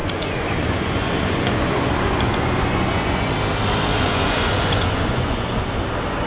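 Steady road traffic noise on a wide city street: a low rumble with a hiss above it, and a few faint ticks.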